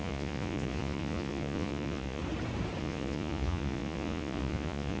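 Steady rush and splash of running water from a small cascade spilling over rocks into an outdoor hot spring pool.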